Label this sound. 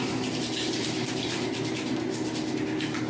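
hand washing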